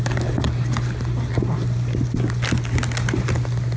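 Baby Holland Lop rabbits munching and rustling through hay: scattered, irregular little crunches and clicks, over a steady low hum.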